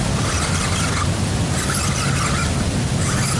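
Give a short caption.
Fishing reel being cranked to wind in line.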